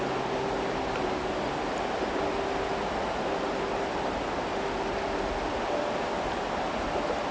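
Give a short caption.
Rushing floodwater: a steady, even rush of fast-moving water.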